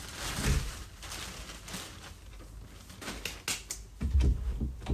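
A stuck interior door being worked at: its lever handle and latch clicking and hands knocking against the door, then several low thumps as it is pushed and slapped near the end, and it does not open.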